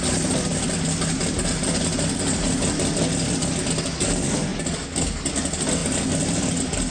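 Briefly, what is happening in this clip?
Twin-turbo, alcohol-fuelled LS V8 of a Fox-body Mustang drag car idling steadily.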